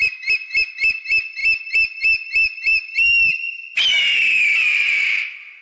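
A bird of prey calling: a rapid series of high, whistled piping notes, about four a second, then from about three and a half seconds in one long, harsh, descending scream that fades away.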